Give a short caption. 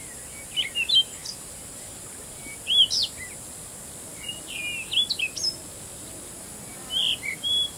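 Wild forest birds chirping and whistling in short, scattered calls, several voices overlapping.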